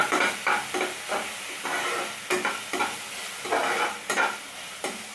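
Slotted steel spatula scraping and stirring chopped onion and green chillies around a kadai in a little hot oil, with repeated scraping strokes about two a second over a light sizzle as they sauté.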